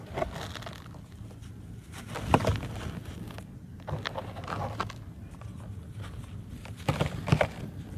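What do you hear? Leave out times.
Hands crumbling dry lumps of dirt, with loose soil sifting down between irregular crunches.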